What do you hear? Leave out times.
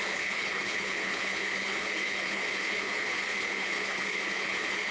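Countertop blender motor running steadily with a steady high whine, blending ice cubes with cold coffee, pisco, sugar and egg white into a frothy cocktail.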